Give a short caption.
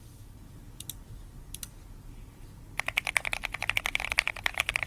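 Typing on a Keychron Q10 mechanical keyboard with Durock Light Tactile switches, a POM plate, PE foam, a three-layer tape mod and KAT Cyberspace keycaps.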